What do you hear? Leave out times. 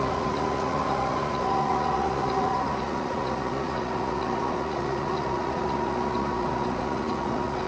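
Concrete mixer truck running as it moves slowly, heard from inside the cab.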